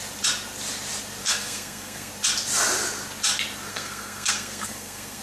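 A clock ticking steadily, one sharp tick each second.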